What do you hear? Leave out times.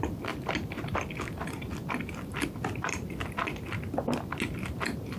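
Close-miked chewing of a flaky matcha croissant pastry: many small, irregular crunches and crackles of the crisp layered crust.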